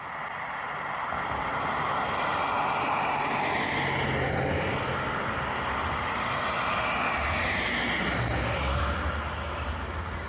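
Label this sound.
road traffic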